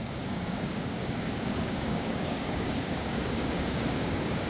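Waterfall rushing: a steady, even wash of falling water.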